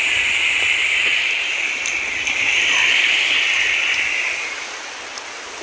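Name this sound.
surf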